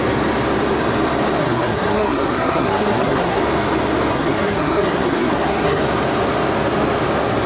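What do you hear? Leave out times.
Excavator's diesel engine running steadily at a constant level, heard from inside the operator's cab.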